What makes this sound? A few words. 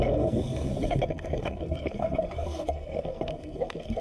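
underwater water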